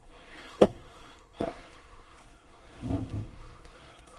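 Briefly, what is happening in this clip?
Dry black locust firewood rounds being handled and stacked: a few sharp wooden knocks as the rounds strike each other.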